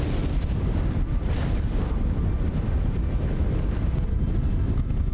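Strong wind buffeting the microphone over the wash of rough surf against the jetty rocks, with louder rushes of water about half a second in and about one and a half seconds in.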